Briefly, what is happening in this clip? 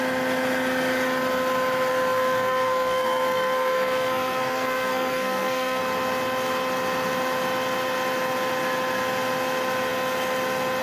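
1989 Amada HA-500 horizontal bandsaw running and cutting through a round metal bar as the saw head feeds down: a steady machine whine made of several held tones.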